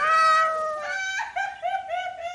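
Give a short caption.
High-pitched human screaming and wailing.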